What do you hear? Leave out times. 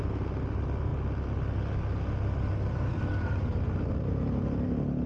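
Honda Beat scooter's single-cylinder engine running steadily while riding, heard with wind and road noise on a neck-mounted action camera.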